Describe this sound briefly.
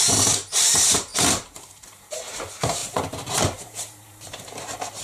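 Hand-work noises of tools and hard plastic parts being handled, knocked and scraped on a wooden workbench.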